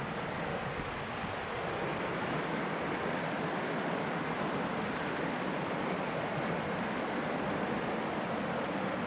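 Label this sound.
creek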